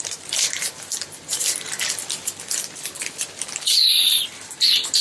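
Scissors snipping through a plastic courier mailer bag, with small crinkles and clicks of the plastic throughout. A louder, hissing rasp of the plastic being cut or torn comes about three and a half seconds in, and a shorter one about a second later.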